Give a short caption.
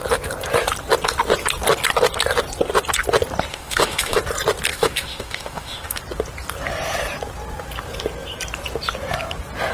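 Close-miked eating: continuous wet chewing and crunchy bites of a spicy dish of sticky potato noodles, chicken feet and green chili peppers, with a few louder single bites.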